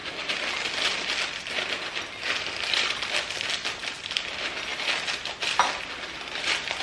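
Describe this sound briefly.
Dry granola pouring and rattling into a bowl, a continuous crackling patter that swells and eases as it is shaken out.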